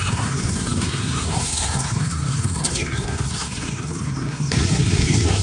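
Chicken pieces frying in oil in a steel kadhai and sizzling, with a spatula scraping and clinking against the pan as they are stirred. A steady low hum runs underneath.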